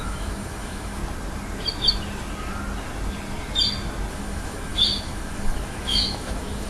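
A bird chirping repeatedly, short high chirps coming about once every second or so. A few sharp clicks near the end.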